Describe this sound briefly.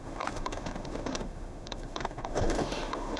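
Pickup truck idling with a low steady rumble, heard inside the cab, over the clicks and knocks of someone moving in the driver's seat.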